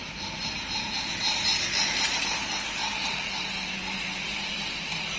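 Battery-powered toy train running on plastic track: a steady motor hum with the wheels and cars clicking and rattling as they pass, the clicks loudest and most frequent between about a half and two seconds in.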